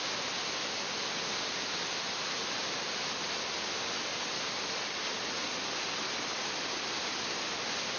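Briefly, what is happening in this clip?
Whitewater of a cascading woodland stream rushing over boulders: a loud, steady, unbroken rush of falling and tumbling water.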